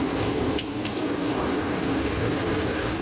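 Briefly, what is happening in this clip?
Gas wok burner running steadily under frying rice, with a metal spatula scraping and clanking against the steel wok now and then as nasi goreng with egg is stirred.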